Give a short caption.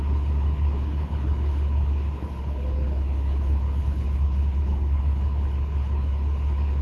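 Metre-gauge passenger train running, heard inside the carriage.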